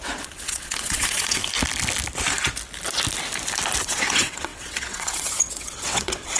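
Old slime with a crunchy, dried-out crust being squeezed and pulled by hand, giving faint, irregular crackles and crinkling clicks.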